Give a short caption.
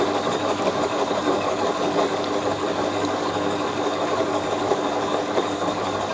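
Myford lathe running, turning a boring bar inside a mild steel cylinder block.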